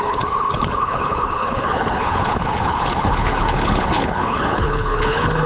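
Radio-controlled car driving hard on the dirt, its motor whine wavering up and down in pitch, with scattered clicks and knocks.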